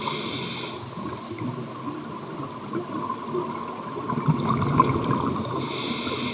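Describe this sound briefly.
Scuba diver's regulator breathing underwater.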